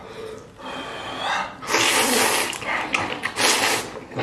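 Close slurping as a mouthful of noodles is sucked in from a bowl: several loud, hissy sucks of air, the loudest about two seconds in.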